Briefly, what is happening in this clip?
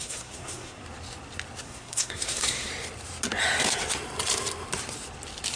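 Paper and cellophane packaging crinkling and rustling as craft supplies are handled.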